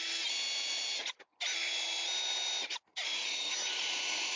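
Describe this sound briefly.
A drill boring through a brass plate held in a vise, heard in several loud stretches that stop abruptly.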